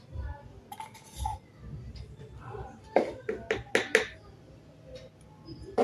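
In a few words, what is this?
plastic spoon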